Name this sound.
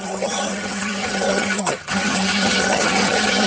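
immersion blender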